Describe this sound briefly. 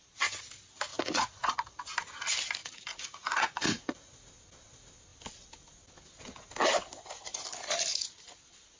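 Glossy slime being stretched, folded and pressed by hand, sounding in irregular bursts with a few sharp pops.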